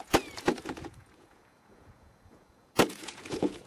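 Rapid semi-automatic fire from a Smith & Wesson M&P15-22 .22 LR rifle, with the bullets striking dirt and targets close to the microphone. The shots come in two quick strings of about five sharp cracks each, one just after the start and one about three seconds in.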